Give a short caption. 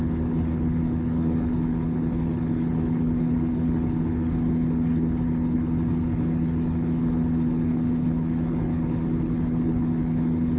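Airbus A320 cabin noise during the climb after takeoff: the steady drone of the jet engines and rushing air, with a few steady low hums, heard from inside the cabin over the wing.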